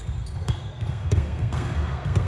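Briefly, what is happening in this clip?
Basketball bouncing on a gym floor in sharp, irregular knocks over a murmur of voices in a large hall.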